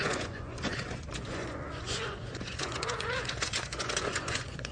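A crinkly plastic cat-treat packet being rustled and pulled at by a kitten, giving rapid irregular crackling.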